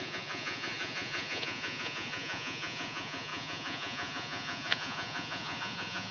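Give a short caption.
An engine running steadily at idle, with a fine rapid pulse and a few faint clicks on top.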